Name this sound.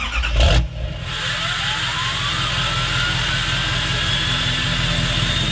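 engine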